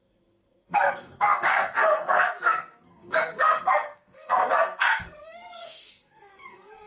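Several dachshunds barking in quick strings, about a dozen sharp barks in three bursts starting about a second in, then high, wavering whining and whimpering. The dogs are alerted and excited by the owner's car arriving home.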